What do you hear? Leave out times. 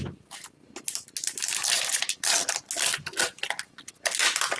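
Foil wrapper of an Upper Deck hockey card pack being torn open and crinkled, with a crackling that comes in many short rips.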